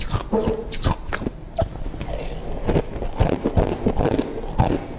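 Crushed ice being chewed close to the microphone: many sharp, irregular crunches in quick succession.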